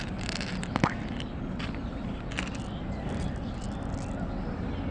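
A few faint clicks and light rattles of a small plastic toy container being handled and opened, with one sharper click about a second in, over a steady background hiss.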